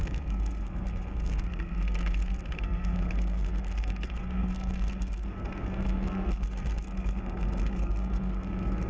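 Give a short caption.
Heavy wind rushing over the microphone of a camera on a mountain bike descending fast, with a steady hum from the all-terrain tyres rolling on tarmac.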